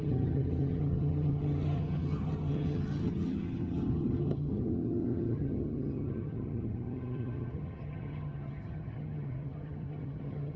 Unit 3 Within Snetterton Circuit, W Harling Rd, Norwich, United Kingdom - BSB 2001 ... Superbikes ... warm-up ...
BSB 2001 ... Superbikes ... warm up ... one point stereo mic to minidisk ... commentary ... sort of ...
7 May